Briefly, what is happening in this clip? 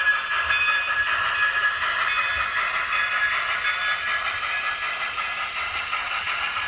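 Paragon 3 DCC sound decoder in an N scale BLI USRA steam locomotive, its small onboard speaker playing steam-locomotive running sounds as the model moves along the track, slowly fading as it pulls away.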